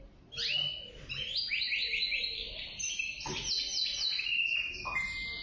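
Male canary singing: after about half a second of quiet, fast runs of repeated high, down-slurred notes, switching to a new repeated phrase every second or so.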